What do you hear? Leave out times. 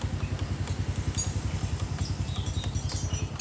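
Honda Supra's single-cylinder four-stroke engine idling steadily, heard close at the clutch-side crankcase cover, with light scattered ticking over the even run.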